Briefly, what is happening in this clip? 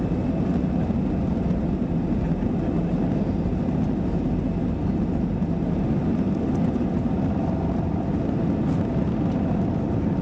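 Airbus A320's two CFM56-5B turbofan engines at takeoff thrust, heard inside the cabin over the wing: a loud, steady roar through liftoff and the initial climb.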